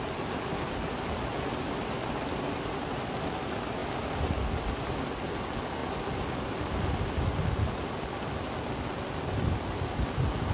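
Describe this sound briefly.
Heavy rain pouring down onto river water, a steady dense hiss of drops.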